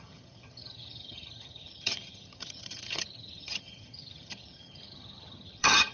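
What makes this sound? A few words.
bananas snapping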